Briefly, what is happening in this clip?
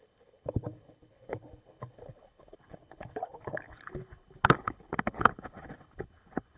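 A camera in a waterproof housing lifted out of the sea beside a boat.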